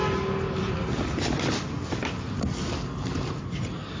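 Handling noise as an LED tube light fitting is picked up: a few separate faint clicks and taps, one sharper knock near the middle, after a short hummed tone at the start.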